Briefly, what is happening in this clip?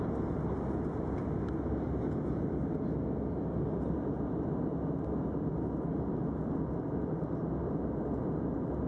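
Steady cabin noise of an Airbus A319 in descent: the even rumble of engines and airflow heard from a window seat.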